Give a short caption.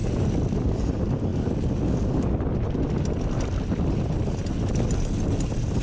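Wind buffeting a GoPro's microphone as a Kona Honzo ST hardtail mountain bike rolls along dirt singletrack, with scattered ticks and rattles from the bike and its tyres over the trail.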